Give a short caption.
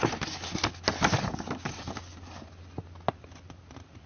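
A folded paper instruction manual being handled and unfolded.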